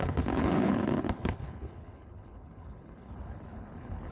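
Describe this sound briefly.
Aerial fireworks finale.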